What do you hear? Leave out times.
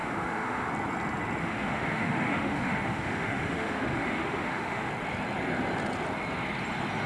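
Airbus A321 jet engines.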